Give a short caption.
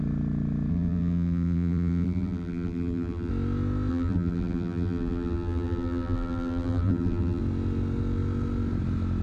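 Ducati Streetfighter V4's V4 engine pulling through the gears: its pitch rises under throttle and drops with each upshift or easing off, several times over. The engine is being run in, so it is kept below 6,000 rpm.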